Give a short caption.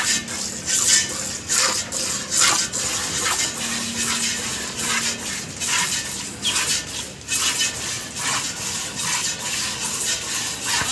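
Rhythmic squirts of milk hitting a steel bucket as a cow is milked by hand, one short hiss after another at an even pace.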